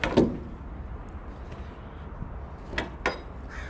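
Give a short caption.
A scattered string of sharp metal clanks and knocks, a dozen or so, as hand tools and ratchet-strap hardware are handled and dropped in a metal toolbox, over a low steady rumble.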